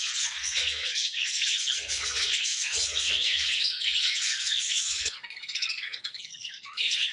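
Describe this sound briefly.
A flock of budgerigars chattering and chirping nonstop, a dense high twittering of many birds at once.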